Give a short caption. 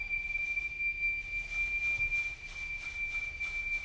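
Small duct flutes (flautas de pico) played.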